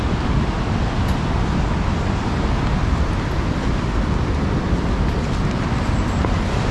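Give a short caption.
Steady rushing of the Cumberland River's white-water rapids, an even noise with a low rumble that does not change.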